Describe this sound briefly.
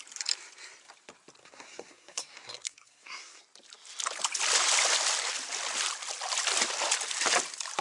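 Water splashing and sloshing beside a kayak in two long spells, with scattered knocks, as a hooked yellowtail kingfish thrashes at the surface and is brought alongside.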